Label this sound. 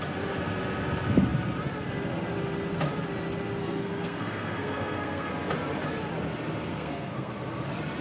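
crane engine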